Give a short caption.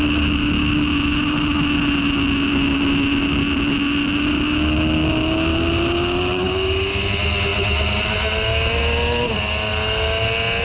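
Sport motorcycle engine at full speed on track, its pitch climbing under throttle and dropping in quick steps at upshifts.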